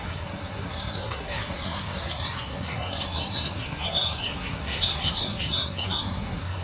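A small songbird singing a quick run of short chirping notes, starting about half a second in and stopping near the end, over a steady low background rumble.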